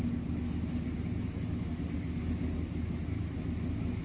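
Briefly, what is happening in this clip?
1987 Chevrolet square-body pickup's throttle-body-injected engine running steadily with a slight miss, which the owner puts down to the injectors still flooding.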